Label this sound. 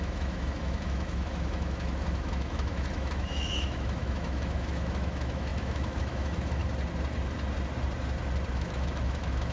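diesel locomotive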